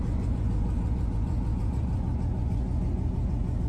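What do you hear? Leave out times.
Car engine idling loudly and steadily.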